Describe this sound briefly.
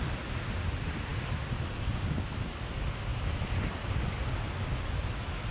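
Surf breaking and washing over rocks in a steady rush, with wind buffeting the microphone.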